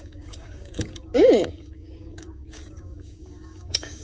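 A girl eating a cookie, with faint chewing clicks and a short hummed voice sound about one and a half seconds in, its pitch rising then falling.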